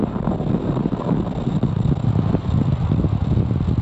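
Steady rushing wind noise with crackling buffeting from the Falcon 9 first-stage booster, picked up on its onboard camera as it falls back through the atmosphere.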